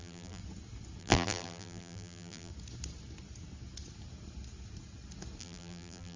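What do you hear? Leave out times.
Wood fire crackling in a fireplace: scattered sharp pops and snaps over a low, steady rumble.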